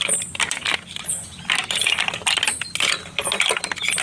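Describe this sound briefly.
Snail shells clattering against a stainless steel bowl, a metal spoon and an enamel plate as cooked snails are scooped and tipped out: a dense, irregular run of clicks and clinks.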